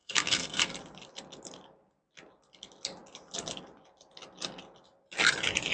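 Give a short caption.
Small loose metal hardware (bolts, nuts and washers) clinking and rattling as it is handled, in several short bursts.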